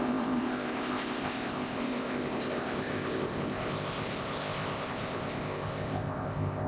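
Double-decker passenger train rolling into an underground platform and slowing, with a steady rumble and a low hum that sinks slightly in pitch. The hiss of the wheels fades near the end.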